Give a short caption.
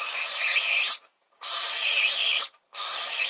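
Parkside Performance 12V brushless cordless drill boring 10 mm holes into wood one after another.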